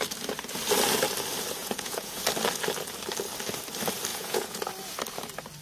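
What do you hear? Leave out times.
Lumps of pink rock salt poured from a plastic bag onto ice in a tin box, giving a dense run of rattling, crackling clicks mixed with the bag's crinkle.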